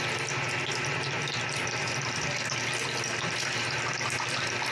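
A thin stream of water pouring into the black nonstick inner pot of a multifunction electric boiler, splashing steadily with small drip ticks.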